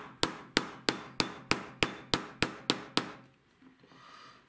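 Small ball-peen hammer tapping a steel pin punch to drive the gas tube roll pin into an AR-15 gas block: about eleven light, even metallic taps, roughly three a second, stopping a little past three seconds in.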